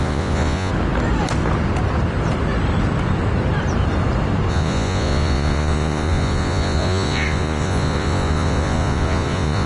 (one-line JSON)
{"title": "Sec., Huanhe W. Rd., Banqiao Dist., New Taipei City - Next to the baseball field", "date": "2012-01-19 14:22:00", "description": "Next to the baseball field\nRode NT4+Zoom H4n", "latitude": "25.02", "longitude": "121.49", "altitude": "15", "timezone": "Asia/Taipei"}